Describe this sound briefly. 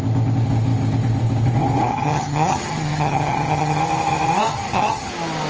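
2002 Arctic Cat ZR 800 snowmobile's two-stroke twin engine running on a stand, freshly rebuilt and on a break-in heat cycle.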